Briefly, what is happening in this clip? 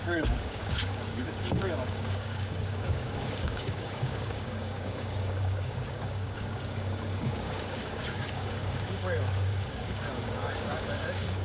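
A boat's outboard motor running steadily underway, a low hum.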